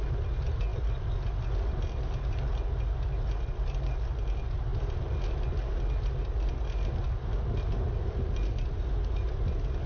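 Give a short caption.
Wind buffeting the microphone of a camera carried on a moving bicycle: a steady, heavy low rumble that does not let up.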